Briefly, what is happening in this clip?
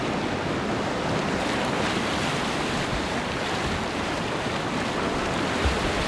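Whitewater rushing and splashing around a kayak running a steep creek rapid, heard close up at water level, with wind buffeting the microphone. A few dull thumps stand out in the steady roar.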